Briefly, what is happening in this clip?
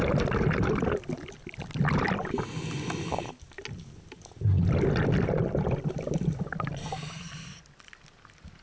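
Scuba regulator heard underwater.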